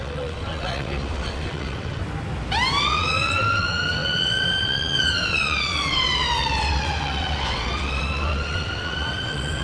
Liverpool Street station, Bishopsgate, City of London, Greater London, Vereinigtes Königreich - Liverpool Street station, London - Street vendors distributing the 'Free Standard'
Liverpool Street station, London - Street vendors distributing the 'Free Standard'. Street cries, traffic, chatter, steps, passers-by, ambulance.
[Hi-MD-recorder Sony MZ-NH900, Beyerdynamic MCE 82]
14 February, 17:09